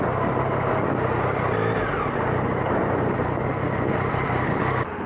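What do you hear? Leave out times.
Motorcycle engine running at low speed, a steady low hum under road and wind noise.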